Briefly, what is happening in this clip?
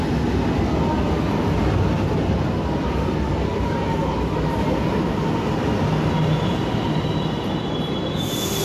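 ATM 900 series "Meneghino" metro train braking into a station.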